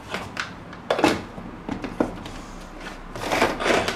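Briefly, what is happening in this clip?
Hand-operated food chopper chopping parsley.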